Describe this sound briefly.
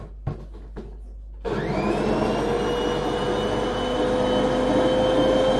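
A few light knocks and clatters of pots.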